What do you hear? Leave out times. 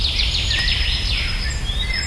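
Small birds singing and chirping.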